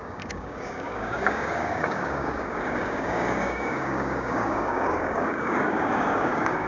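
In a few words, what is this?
bicycle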